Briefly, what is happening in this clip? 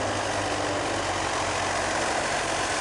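Heavy diesel engine of a multi-axle off-road trial truck working under load as it climbs rough, steep ground, its note steady but shifting slowly in pitch.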